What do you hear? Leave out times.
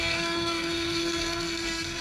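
Radio-controlled model boat's motor whining at high throttle, holding one steady high pitch.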